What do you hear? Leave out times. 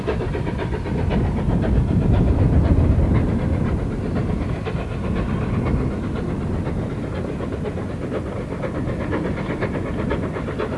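GWR Small Prairie 2-6-2 tank engine No. 4555 working a passenger train under steam.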